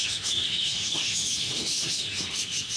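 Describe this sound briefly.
Packing material rustling and crinkling as it is handled, a dense run of small crackles.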